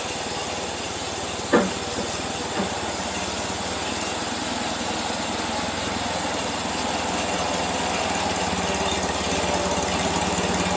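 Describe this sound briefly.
Small antique tractor engine running steadily while it tows a trailer loaded with firewood.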